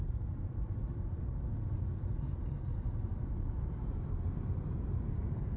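Steady low rumble of a car driving at road speed, heard from inside the cabin: tyre, engine and wind noise.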